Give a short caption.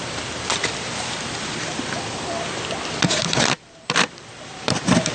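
Camera handling noise as the camera is moved about and set down on the ground: scattered small clicks.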